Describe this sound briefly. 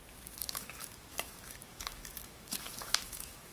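Spatula mixing sticky white bean paste dough in a glass bowl: irregular wet squishing and scraping, with sharp clicks as the spatula strikes the bowl.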